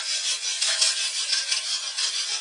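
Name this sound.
rubbing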